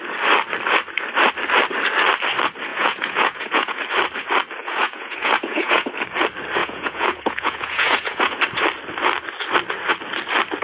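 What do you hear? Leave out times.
Loud, close crunching of a block of frozen mixed ice being bitten and chewed.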